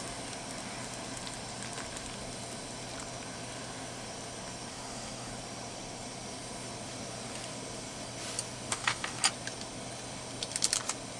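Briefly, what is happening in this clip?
Noodles boiling in a foil pan on a small camp stove, crackling and sputtering, over a steady low hum.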